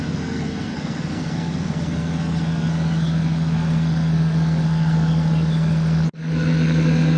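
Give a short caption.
Vehicle engine running with a steady low hum.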